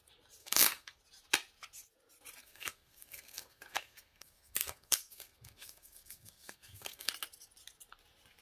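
Thin clear plastic protective film crackling and crinkling as it is peeled off an AirPods charging case, in a run of irregular sharp crackles and clicks.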